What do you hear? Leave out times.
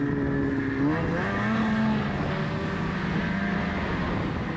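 Ski-Doo race snowmobile's 600 cc two-stroke engine revving up and down.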